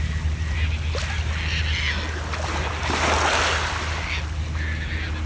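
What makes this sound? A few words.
lake waves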